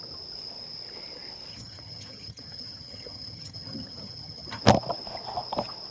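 A steady high-pitched insect trill, typical of crickets, over low sloshing water. A single sharp knock about four and a half seconds in is followed by a few lighter clicks.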